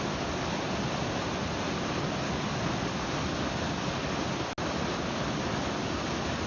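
Rushing white water of a rocky mountain stream and small waterfall, a steady dense rush, with a split-second gap in the sound about four and a half seconds in.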